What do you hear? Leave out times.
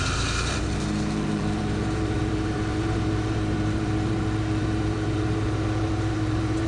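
Wood chipper powered by a Honda GX390 single-cylinder four-stroke engine, running hard while leafy branches are fed in and chipped. The engine note sags and wavers several times under the load, with rough noise from the wood being shredded.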